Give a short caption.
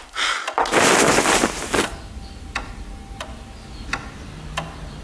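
A few sharp clicks.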